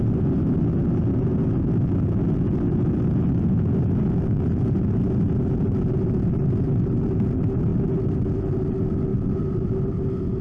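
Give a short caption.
Motorcycle engine running under load at a fairly steady pitch at around 90–100 km/h, mixed with the rush of wind over a handlebar-mounted camera microphone.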